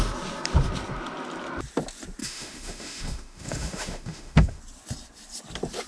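Bedding being handled on a van's wooden bed slats: fabric rustling and several dull knocks, the loudest about four and a half seconds in. A steady background noise stops suddenly about one and a half seconds in.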